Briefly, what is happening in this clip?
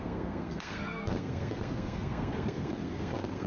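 Fireworks display.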